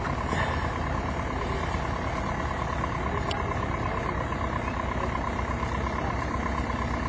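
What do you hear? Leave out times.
Heavy diesel engine running steadily, with a rapidly pulsing higher tone riding on top.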